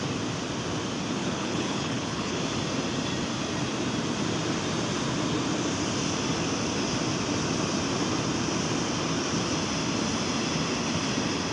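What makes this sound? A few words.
freight train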